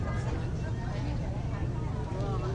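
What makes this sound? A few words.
train horn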